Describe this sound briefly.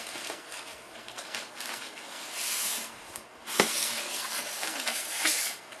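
Printer packaging being handled during unboxing.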